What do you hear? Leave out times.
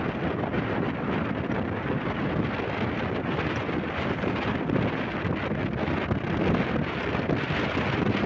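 Steady, loud wind noise buffeting the microphone of a camera on a moving motor scooter, with the rush of riding at road speed.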